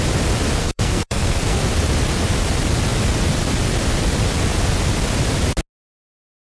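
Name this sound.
TV static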